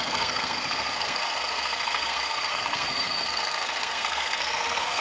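Corded reciprocating saw running steadily, its blade sawing into a thick ostrich eggshell; the motor's whine climbs in pitch near the end.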